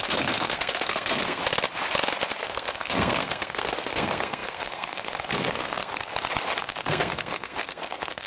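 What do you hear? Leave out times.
Ground-level firecracker battery (batteria alla bolognese) going off in a dense, continuous crackle of rapid bangs.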